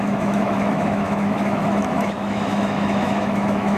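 A steady machine-like hum: a constant low tone over an even hiss, with no breaks or changes.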